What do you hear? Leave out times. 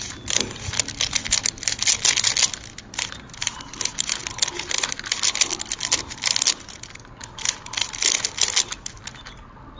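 A 3x3 Rubik's cube being turned quickly by hand during a solve.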